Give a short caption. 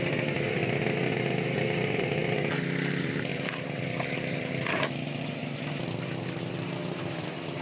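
Small petrol engine of a water pump running steadily, draining the lake.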